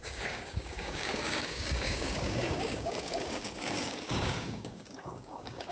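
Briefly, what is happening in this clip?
Holstein calf snuffling and breathing right at the microphone as its muzzle nuzzles the phone.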